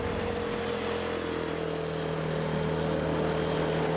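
Zontes T310 Adventure's single-cylinder engine running at a steady road speed, its note sinking slightly, under a rush of wind over the microphone.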